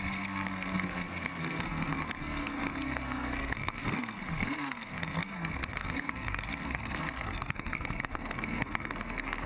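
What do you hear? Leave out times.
Quad bike engine running close to the microphone.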